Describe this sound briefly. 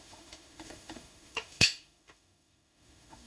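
A wooden utensil knocking and scraping against a nonstick pan as pork chops are turned and pushed around in hot sauce, over a faint sizzle.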